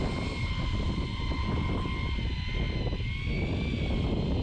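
A motor running steadily: a high, even whine over a continuous low rumble.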